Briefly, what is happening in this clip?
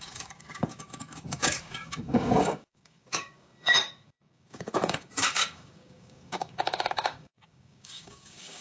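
A white laundry product pours from a jug into a glass drink-dispenser jar.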